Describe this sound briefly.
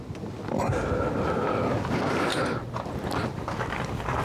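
Red Hi-Lift farm jack being pumped in slow, steady strokes under load as it lifts a vehicle by its wheel. The steel climbing pins and handle mechanism clack and click repeatedly, with occasional metallic squeaks.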